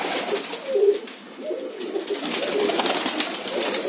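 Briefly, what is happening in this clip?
Several domestic pigeons cooing in a small room, their low, rolling coos overlapping and repeating without a break.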